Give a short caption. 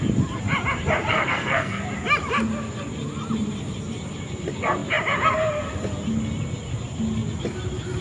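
A group of dogs barking in repeated bursts, with quieter stretches in between.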